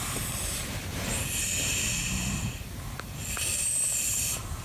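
A sleeping young child snoring softly through a stuffed-up nose, two long noisy breaths, with a couple of faint clicks between them.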